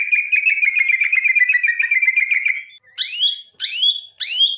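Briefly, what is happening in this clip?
Male white-rumped shama (murai batu) singing loudly: a run of sharp, down-slurred whistled notes.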